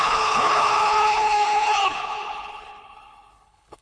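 A man's long drawn-out shout, held on one steady pitch for about two seconds, then fading away.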